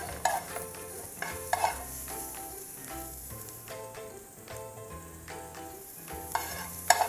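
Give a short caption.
Hot sautéed diced vegetables sizzling as a spoon scrapes and taps them out of the pan onto a plated aubergine slice. There are a few sharp clicks of metal.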